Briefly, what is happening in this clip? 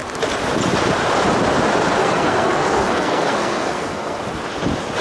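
Steady rushing noise of wind and breaking surf on an open beach, swelling and easing.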